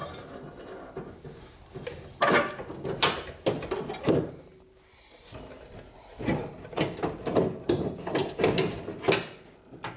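Door latch and lock assembly, with its metal linkage rods, being pushed into the cavity of a steel truck door: a run of short clicks, knocks and rattles, with a brief lull in the middle.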